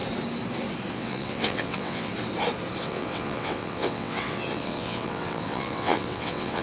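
Small knife blade shaving a thin wooden stick, short scraping strokes a second or two apart as curls are cut for a feather stick. A steady high insect trill runs underneath.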